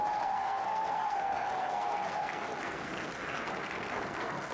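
Audience applauding: a dense, steady clatter of many hands clapping, with one long held tone above it for the first half.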